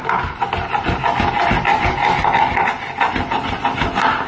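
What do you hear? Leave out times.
Chef's knife slicing a banana into rounds on a wooden cutting board.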